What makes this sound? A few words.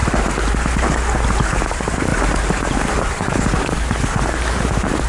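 creek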